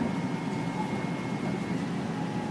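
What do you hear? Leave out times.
Steady low rumble inside a commuter train car.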